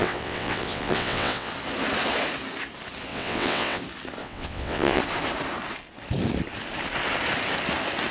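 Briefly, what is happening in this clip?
A rice-milling machine running while rice grains pour through its hopper.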